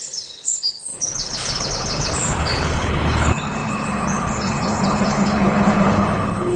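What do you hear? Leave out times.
Birds chirping in quick runs of high notes.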